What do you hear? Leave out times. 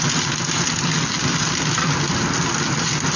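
Shredded chicken sizzling as it is stir-fried in a stainless steel frying pan, stirred with a silicone spatula: a steady frying hiss with fine crackling.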